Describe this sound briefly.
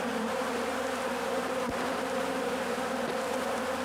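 Honey bees buzzing around an opened hive, a steady hum of many bees.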